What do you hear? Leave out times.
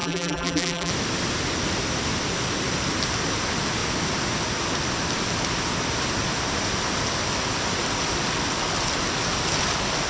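Fast mountain river rushing over rocks and rapids: a steady rush of water with no pauses.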